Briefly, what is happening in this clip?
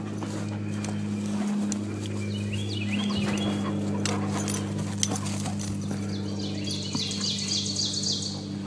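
Dogs panting and moving about on grass, with scattered small clicks and rustles.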